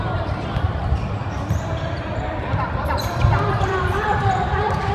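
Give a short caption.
Indoor basketball game on a hardwood court: a ball being dribbled and players' voices calling out, in a reverberant gym.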